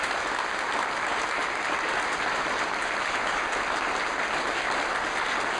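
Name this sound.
applause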